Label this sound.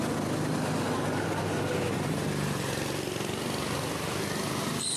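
motor vehicle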